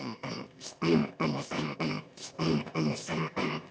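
Young man's voice performing in a steady rhythm: short, gruff vocal bursts about twice a second, part of a rap performance.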